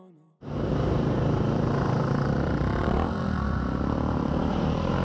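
Sport motorcycle engine running loud and revving, cutting in suddenly about half a second in, with its pitch climbing in the second half.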